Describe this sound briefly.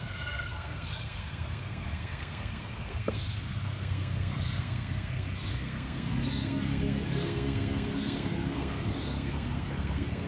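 Outdoor forest ambience.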